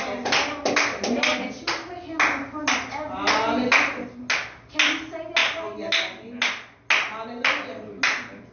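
A small group clapping hands in a steady rhythm, about two claps a second, with voices between the claps. The clapping stops near the end.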